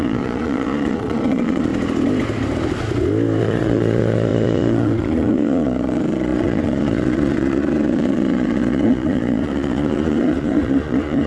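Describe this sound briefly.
KTM 300 XC two-stroke dirt bike engine being ridden on a trail, the throttle opening and closing so the engine note repeatedly climbs and drops.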